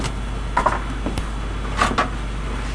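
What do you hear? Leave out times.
Scattered knocks and clinks of cups, metal jugs and an espresso machine being handled.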